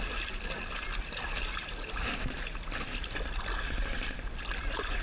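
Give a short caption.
A hand paddling and splashing through river water close to the microphone, with a steady run of small splashes and water sloshing.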